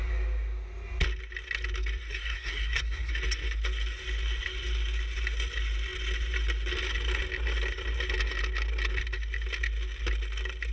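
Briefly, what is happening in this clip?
John Deere 1026R sub-compact tractor's three-cylinder diesel running steadily with a constant whine, while its steel snow pusher scrapes and crunches through snow.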